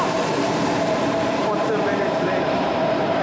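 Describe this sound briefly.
Electric S-Bahn commuter train pulling into an underground station.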